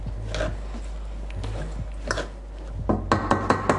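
Wooden spoon stirring and scraping thick, crumbly choux pastry dough in a stainless steel pot as an egg is worked in, with a few sharp knocks of the spoon against the pot.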